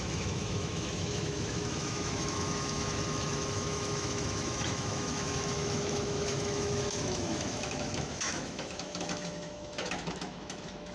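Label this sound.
pool pump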